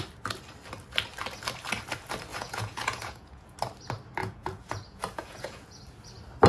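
Whisk beating thick chocolate batter in a ceramic bowl: quick, irregular clicks and taps of the whisk wires against the bowl, a short lull near the end, then a louder knock.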